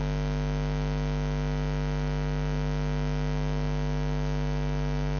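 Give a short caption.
Steady electrical mains hum with a stack of even, unchanging tones, and little else.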